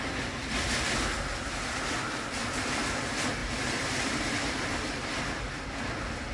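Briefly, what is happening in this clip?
Storm wind of about 40 miles an hour with heavy rain, a steady rushing that swells and eases with the gusts.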